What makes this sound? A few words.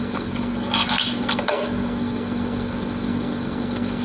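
cordless drill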